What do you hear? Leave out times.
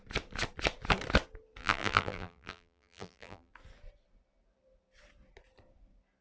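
A tarot deck being shuffled by hand.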